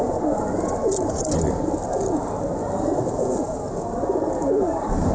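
Several domestic pigeons cooing, their coos overlapping continuously.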